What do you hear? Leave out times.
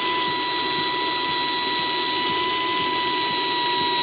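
Märklin 3546 H0 locomotive chassis, body removed, running on a rolling-road test stand after a complete overhaul. Its electric motor's whine rises in pitch as it speeds up, holds steady.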